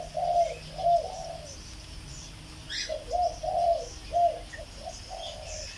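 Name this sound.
dove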